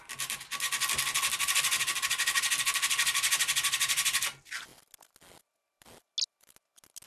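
Junior hacksaw cutting into a small elder-wood whistle, in quick short rasping strokes that stop about four and a half seconds in, followed by faint handling sounds.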